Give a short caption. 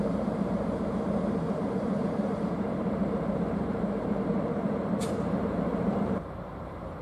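DD51 diesel-hydraulic locomotive's engines running as it moves slowly while shunting.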